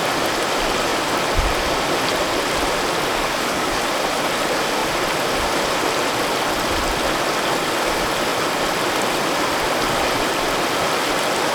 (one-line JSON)
{"title": "Seymour Valley Trailway", "date": "2011-08-04 12:23:00", "description": "Lower Seymour conservation reserve, north vancouver", "latitude": "49.37", "longitude": "-123.00", "altitude": "138", "timezone": "America/Vancouver"}